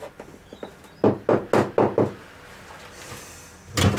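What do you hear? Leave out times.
Plywood blocks knocked and clattered while being pressed into cut-outs in a fibreglass cabin wall.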